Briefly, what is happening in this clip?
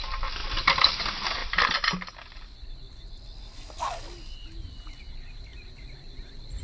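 A dense chorus of insects buzzing, with scattered clicks and knocks.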